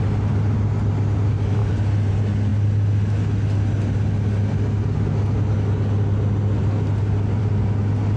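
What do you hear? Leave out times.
Cabin sound of a Bombardier Q400's Pratt & Whitney PW150A turboprops with their six-blade propellers, a steady low drone over a dense rumble.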